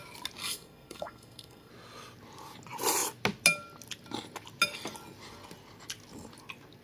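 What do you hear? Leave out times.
Noodles in broth being slurped and chewed, with a few loud slurps between them. A metal fork and spoon clink against the bowl in many short ticks, some ringing briefly.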